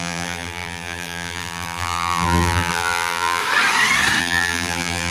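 Traxxas X-Maxx RC monster truck's brushless motor and drivetrain whining under throttle, powered by a Hobbywing MAX6 speed controller. It gets louder about two seconds in, and the whine rises in pitch and then eases off.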